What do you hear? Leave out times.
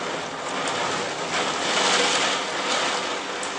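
Heavy rain pouring down in a storm downpour, a steady rushing hiss.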